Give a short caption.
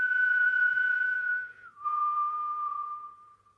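A person whistling two long, breathy notes.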